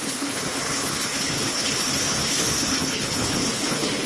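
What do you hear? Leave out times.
C-130J Super Hercules turboprop engines running with their six-bladed propellers turning: a steady drone made of several tones.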